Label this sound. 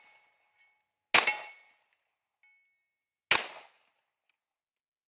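pistol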